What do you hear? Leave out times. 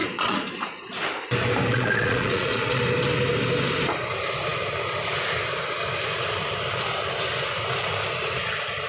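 A few scattered knocks and clicks.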